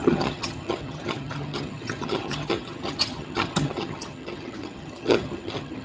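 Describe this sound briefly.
Close-miked eating sounds of fried fish and rice being eaten by hand.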